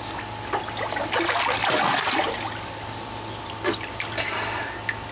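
Water splashing and lapping as a child moves through a small pool, with a louder splash lasting about a second, some a second in, and small drips and slaps after it.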